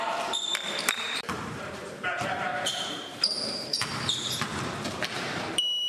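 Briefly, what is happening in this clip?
Basketball game noise echoing in a gym hall: players' indistinct shouts, the ball bouncing and short high sneaker squeaks on the court.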